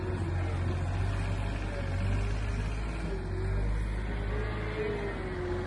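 Yanmar compact wheel loader's diesel engine running steadily under load, a low drone with a faint whine over it that wavers slowly in pitch.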